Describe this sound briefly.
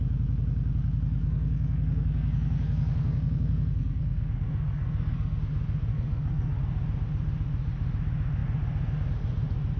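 Motorcycle engine running steadily while riding along a street, with a low pulsing rumble and road and wind noise over it.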